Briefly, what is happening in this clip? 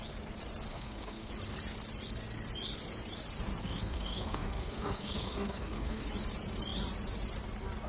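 Crickets stridulating.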